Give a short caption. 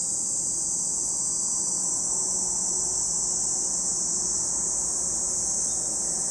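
A chorus of cicadas keeps up a steady, high-pitched drone.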